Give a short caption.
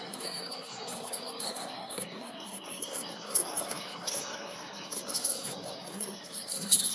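Basketball shoes squeaking on a gym floor in short scattered chirps over the hum of the hall.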